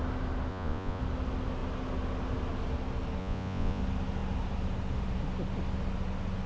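A steady mechanical hum over a low rumble, holding several even tones throughout, one of which fades out near the end.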